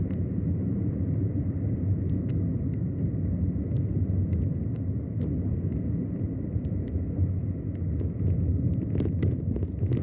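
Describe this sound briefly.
Steady low road and engine rumble of a car driving, heard from inside the cabin, with a faint steady high whine.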